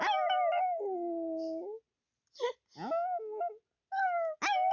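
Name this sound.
dog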